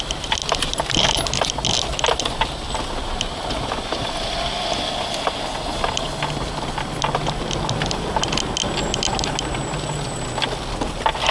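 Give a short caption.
4x4 driving over a rough gravel track.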